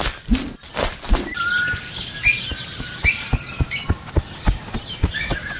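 Footsteps running over the forest floor: a few heavier thumps in the first second and a half, then quick steps about three a second. Birds chirp over them.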